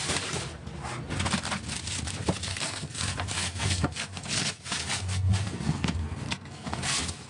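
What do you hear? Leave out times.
Unpacking and handling of clear plastic storage containers: bubble wrap and cardboard rustling and crinkling, with many short clicks and knocks of the plastic tubs and lids being opened, fitted and set down on a wooden countertop.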